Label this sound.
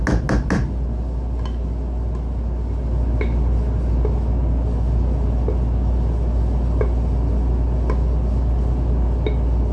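mixing bowl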